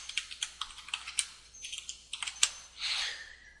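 Computer keyboard typing: an uneven run of quick key clicks as a line of code is entered.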